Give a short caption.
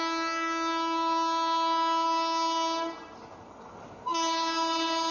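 Indian Railways WAP-7 electric locomotive sounding its horn in two long blasts as it runs through without stopping.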